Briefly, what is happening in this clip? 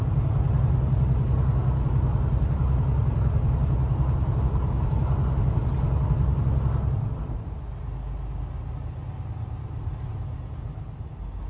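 Semi-truck engine and road noise heard inside the cab while driving.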